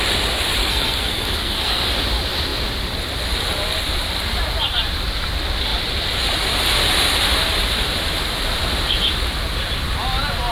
On the coast, Sound of the waves
Liouciou Township, Pingtung County, Taiwan, 1 November 2014